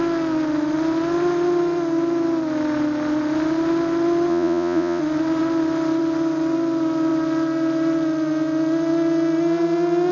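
ZMR250 quadcopter's brushless motors and propellers whining in flight, heard from on board. The pitch wavers gently up and down as the throttle changes.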